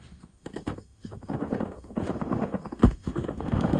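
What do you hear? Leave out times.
Cardboard smartphone box for a Samsung Galaxy Note 10+ being opened by hand: scraping and rubbing of the snug lid sliding off the base.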